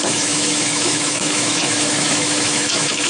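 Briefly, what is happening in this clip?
Metal spoon scraping and pressing thick chile sauce through a wire-mesh strainer, with clicks of the spoon on the mesh and the sauce dripping into a pot of simmering broth. A steady hum runs underneath.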